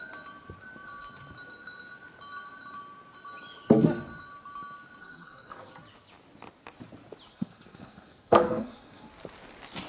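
Goats bleating: two loud calls, about three and a half and eight and a half seconds in, over a steady high ringing tone that stops about halfway through.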